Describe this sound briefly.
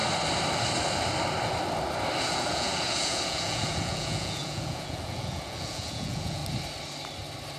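Twin jet engines of an Airbus A320-family airliner during the landing rollout on a wet runway: a loud, steady jet noise with a thin whine.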